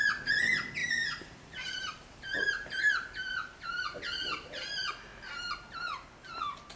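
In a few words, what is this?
monkey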